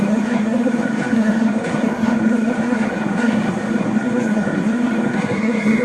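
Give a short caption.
Steady hum of a 115-series electric train's onboard equipment while it stands at a station, with several steady tones.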